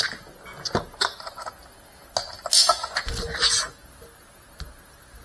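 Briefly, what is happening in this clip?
Scattered clicks, knocks and rustling from a small camera being handled and moved.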